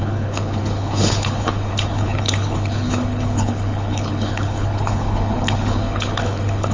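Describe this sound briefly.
Eating sounds: chopsticks and cutlery clicking and scraping on ceramic plates, with chewing.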